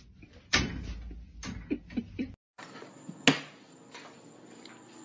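A metal pet gate knocking and rattling several times as a large dog squeezes through its bars, then a single sharp knock about three and a half seconds in.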